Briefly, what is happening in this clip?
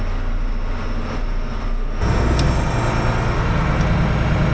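John Deere tractor's diesel engine running, heard from inside the cab.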